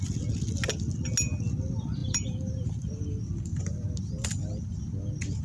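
Several sharp clinks and knocks as a glass cup and a plastic water bottle are set down among pots on a wooden bench, the loudest about a second in, over a steady low rumble.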